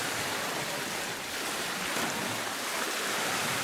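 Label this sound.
splashing water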